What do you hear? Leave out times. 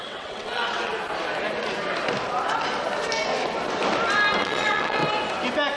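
Spectators shouting and talking in an echoing school gymnasium during a high-school wrestling bout.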